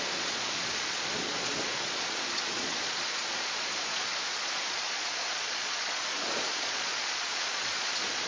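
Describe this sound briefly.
Steady rain hissing throughout.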